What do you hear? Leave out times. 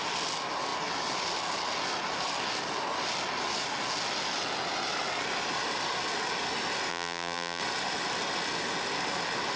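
Oxy-fuel torch flame hissing steadily while bronze-brazing a cast iron part.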